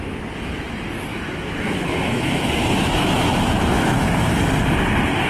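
Ocean surf breaking on a sandy beach: a wave's rush swells about one and a half seconds in, peaks, then fades as it washes up the shore near the end.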